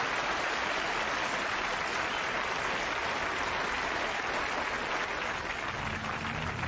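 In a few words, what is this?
applause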